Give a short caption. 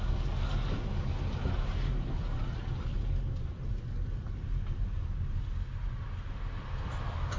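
A road vehicle on the move through city traffic: a steady low rumble of engine and road noise.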